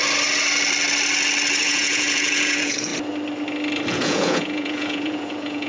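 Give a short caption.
A handheld electric power tool working on the metal of a racing expansion-chamber exhaust.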